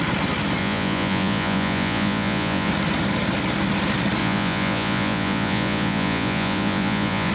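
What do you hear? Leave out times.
Engine of a forage chopper for dragon fruit stems running steadily at a constant speed.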